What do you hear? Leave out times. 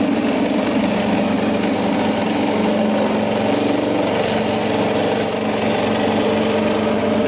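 Motor-driven grating machine running steadily, its spinning ribbed metal drum shredding arrowroot rhizomes into pulp as they are pressed against it by hand.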